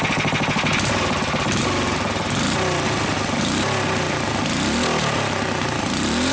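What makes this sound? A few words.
small engine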